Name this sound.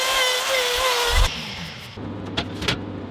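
die grinder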